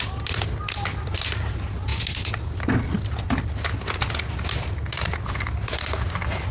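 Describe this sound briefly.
Irregular hard plastic clicks and rattles as black plastic plunger handles are pushed onto, twisted on and pulled off hollow plastic toy balls.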